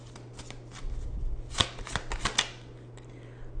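A deck of tarot cards being shuffled and handled by hand: a run of quick, light card clicks and riffles, busiest about two seconds in.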